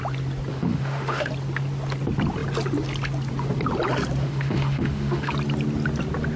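Double-bladed kayak paddle dipping into calm lake water stroke after stroke, with small irregular splashes and drips running off the blades. A steady low hum runs underneath.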